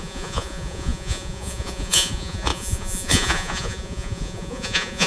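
Light clicks and taps from fingers and long nails handling a plastic nail tip on its stand, the sharpest about two seconds in and another about a second later, over a low steady hum.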